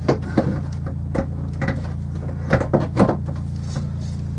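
Scattered wooden knocks and clicks as a wooden wall plate rack is handled against a wall, a cluster of them about three seconds in. A steady low hum of the boat's engine running lies underneath.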